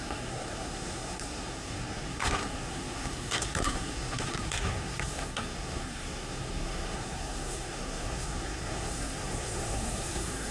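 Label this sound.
cooling tower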